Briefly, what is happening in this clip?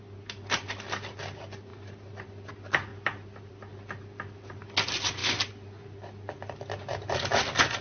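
Kitchen knife scraping as it cuts through a tray-baked blondie on parchment paper, with the paper crinkling, in short scattered strokes over a steady low hum.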